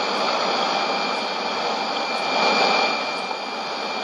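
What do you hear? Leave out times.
Shortwave receiver tuned to a weak AM station at 11770 kHz.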